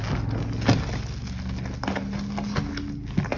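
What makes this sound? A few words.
sponge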